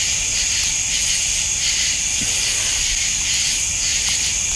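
Steady high-pitched chorus of night insects, with a faint knock about two and a half seconds in.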